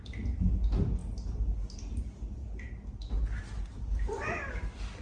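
Cat meowing twice, a short meow about four and a half seconds in and a louder, longer one near the end, while it is being rubbed dry with a towel.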